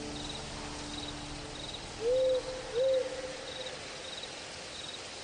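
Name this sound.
crickets and owl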